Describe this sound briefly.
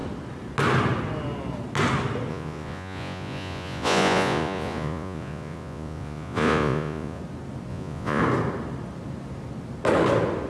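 A basketball banging on the hardwood court and off the hoop.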